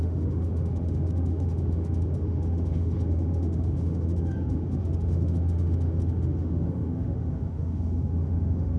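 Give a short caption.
Airliner cabin noise while the plane rolls on the runway after landing: a loud, steady low rumble with a deep hum underneath.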